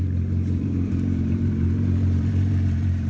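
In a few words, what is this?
car engine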